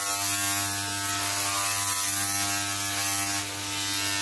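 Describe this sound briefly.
Electric hair clippers buzzing steadily while cutting hair.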